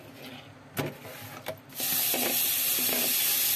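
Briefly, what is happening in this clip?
Kitchen tap running into a plastic basin in a stainless steel sink while hands rub and rinse pieces of raw oxtail.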